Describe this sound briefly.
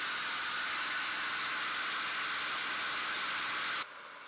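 P-51 Mustang's V-12 engine and propeller in cruising flight, heard from inside the cockpit as a loud, steady drone with airflow noise.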